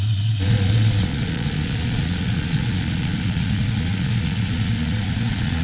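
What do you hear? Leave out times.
Forage harvesting machinery running steadily while chopping corn silage, a tractor engine and chopper with a strong low hum.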